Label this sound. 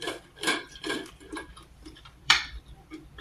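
water bottle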